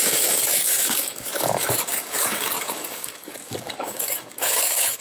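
Thin plastic carryout bag and paper rustling and crinkling as hands rummage inside it, loudest at the start and again near the end.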